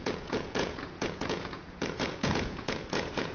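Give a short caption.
Aerial fireworks shells bursting.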